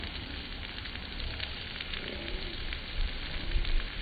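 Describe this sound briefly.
Lawn sprinkler's water spray making a steady, crackling hiss.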